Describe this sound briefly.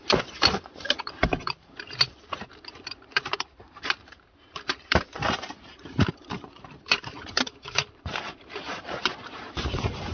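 Rustling and handling of nylon gear and bags.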